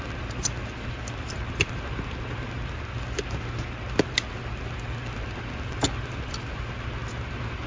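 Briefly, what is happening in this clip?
Small metal carburetor parts clicking and tapping against each other and the bench as a twin-choke carburetor is reassembled by hand. The clicks are scattered and irregular.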